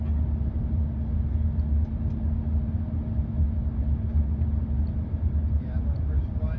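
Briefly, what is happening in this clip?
Cabin noise inside an Embraer ERJ 145 during descent: a steady, deep rumble of airflow and the rear-mounted Rolls-Royce AE 3007 turbofans, with a constant hum running underneath.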